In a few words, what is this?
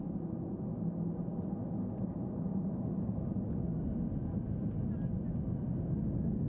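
jet engine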